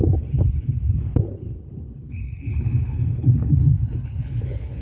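Netball play on a wooden sports-hall floor: running footsteps and sneaker squeaks over a steady low rumble of the hall, with one sharp ball thud about one and a half seconds in.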